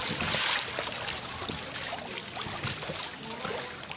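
Pool water splashing and sloshing as inflatable water-walking balls are rolled and crawled across a shallow pool: a hiss of disturbed water, loudest in the first second, with scattered small splashes and knocks.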